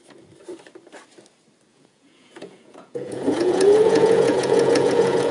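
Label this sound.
sewing machine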